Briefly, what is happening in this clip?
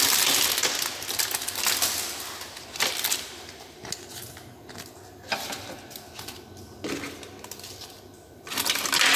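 Clear plastic packaging crinkling and rustling as toys are handled and unwrapped, in several loud bursts with quieter handling noises between.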